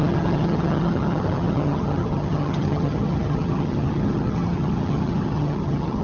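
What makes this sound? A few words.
vehicle engine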